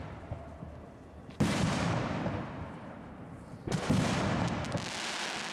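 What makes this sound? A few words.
fireworks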